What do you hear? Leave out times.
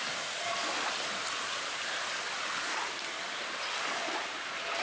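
Steady rushing of wind over choppy lake water, with small waves splashing now and then.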